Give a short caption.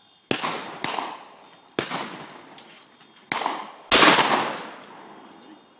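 Shotguns firing at a clay shoot.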